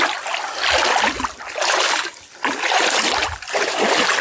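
Rhythmic water splashing, about one splash a second.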